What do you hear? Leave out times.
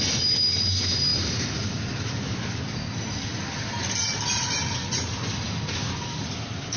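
Double-stack intermodal freight train rolling past: a steady rumble of the well cars' wheels on the rails.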